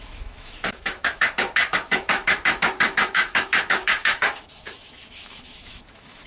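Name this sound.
scrubbing pad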